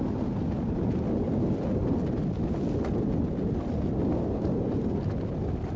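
Wind buffeting the microphone aboard a small sailboat under way: a steady low rumble of noise.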